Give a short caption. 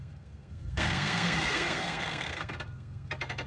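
Mitsubishi Pajero's engine idling.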